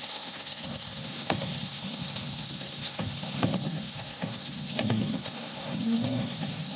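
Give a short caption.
Abrasive paper, wet with WD-40, rubbed back and forth along the steel blade of a vise-clamped screwdriver: a steady scratchy hiss.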